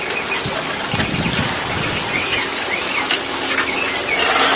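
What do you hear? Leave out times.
Sharp metallic clicks of tongs and a sheet pan against a smoker's cooking grate as racks of ribs are laid on, over a steady hiss.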